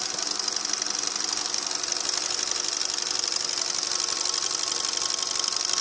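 Lathe running and belt-driving a rebuilt Lucas K2F magneto on a test rig: a steady mechanical run with a fast, even ticking and a high hiss.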